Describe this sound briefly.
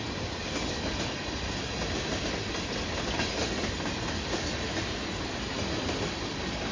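BNSF freight train of coal hopper cars rolling steadily past: a continuous rumble with the clatter of steel wheels on the rails.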